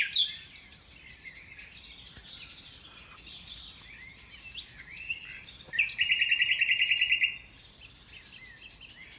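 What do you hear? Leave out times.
Common nightingale singing.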